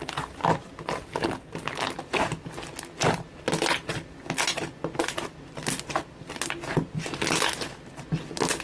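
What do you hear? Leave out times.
Hands squeezing, stretching and poking a large soft, thick slime: irregular sticky clicks and pops as it is pressed and pulled apart.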